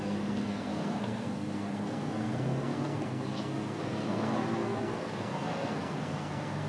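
A steady low rumble of background ambience with a few held low tones humming through it.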